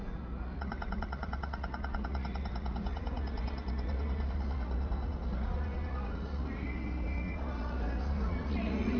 slovenska cesta, ljubljana - traffic signals